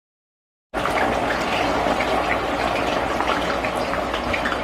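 Potatoes deep-frying in hot oil in a stainless steel pot: a steady, dense sizzle full of small crackles. It starts abruptly about a second in.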